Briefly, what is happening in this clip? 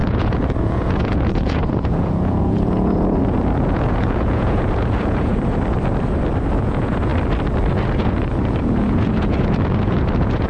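Steady, loud wind rush on a camera mounted on the outside of a moving car, with road and engine noise underneath.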